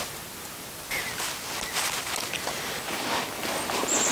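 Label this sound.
footsteps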